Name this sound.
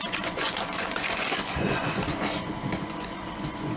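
plastic handling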